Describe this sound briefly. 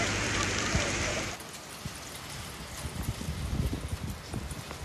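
Heavy rain pouring onto a wet street, a dense steady hiss.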